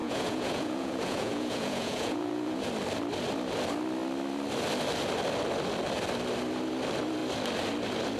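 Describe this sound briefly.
Honda CRF450 single-cylinder four-stroke dirt bike engine under way in sand, revving up and down over and over as the rider works the throttle and gears. Wind rushes over the microphone throughout.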